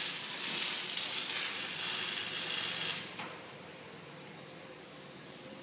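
CO2 MIG welding arc crackling steadily, then cutting off about three seconds in. After that, only the steady hum of the Tân Thành TTC310RN welding machine remains.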